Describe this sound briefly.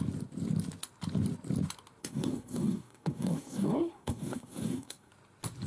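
Small hand brayer rolled through wet peach acrylic paint on a palette and over fabric, with many short scattered clicks.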